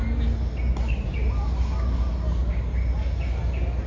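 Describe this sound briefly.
Outdoor ambience: a steady low rumble with scattered short high chirps.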